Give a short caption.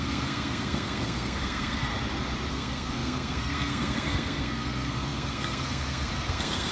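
Steady city street traffic with the low, even hum of idling and passing engines, a truck among them.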